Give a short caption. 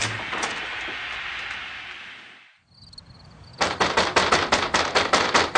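A fist pounding rapidly on a front door.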